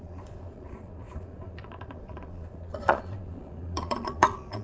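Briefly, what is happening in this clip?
Irregular clicks, knocks and scraping of small hard objects over a steady low hum.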